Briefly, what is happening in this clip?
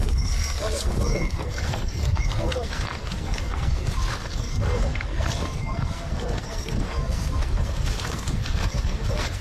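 Ox-drawn wooden cart loaded with sacks being pulled over wheat stubble: irregular knocks and clatter from the cart and hooves over a heavy low rumble. Short calls from a man's voice come through now and then.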